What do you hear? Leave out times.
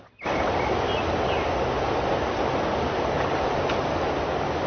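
Steady rushing of a shallow creek flowing over rocks.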